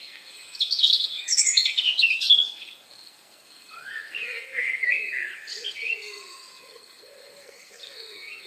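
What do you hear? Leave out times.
Dusk chorus of several songbirds singing overlapping, varied warbling phrases.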